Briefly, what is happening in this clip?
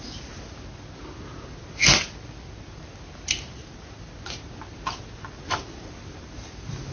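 A few sharp isolated clicks.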